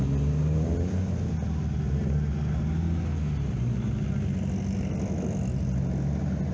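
Engines of several classic rally cars running at low speed as they pull away one after another in a queue, rising and falling in pitch with light throttle.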